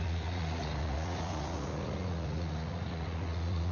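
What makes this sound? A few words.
truck, train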